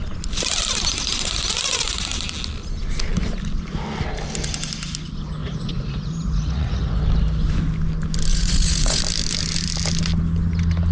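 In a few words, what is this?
fly reel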